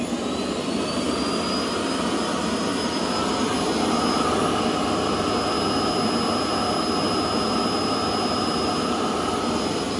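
Roidmi Eva base station's dust-collection suction fan spinning up and running loud and steady with a high whine, sucking debris out of the docked robot vacuum's dustbin. Right at the end it starts to wind down.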